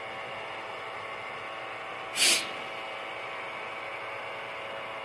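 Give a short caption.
iRobot Roomba i3 robot vacuum driving, its motors giving a steady hum and whir with a few constant whining tones, heard from on top of the robot.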